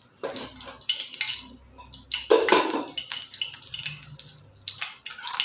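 Oil crackling and spitting on a hot flat tawa as it heats, with a louder clatter of kitchenware about two and a half seconds in.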